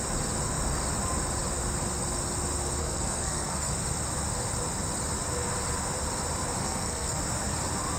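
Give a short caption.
Steady insect chirring, crickets or similar, with a motor vehicle passing.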